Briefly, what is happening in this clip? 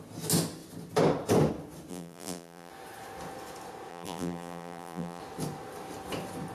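12-volt LED downlight housings knocking and scraping as they are pushed up into holes cut in an OSB ceiling board.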